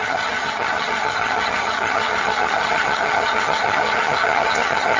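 Starter motor cranking a carbureted car engine fitted with polyurethane pistons, turning it over steadily without it catching. The even cranking shows the engine is making compression.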